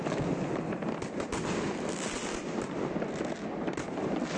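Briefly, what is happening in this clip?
Many fireworks and firecrackers going off across a city at once: a dense, unbroken crackle full of sharp bangs, with a couple of brief hisses.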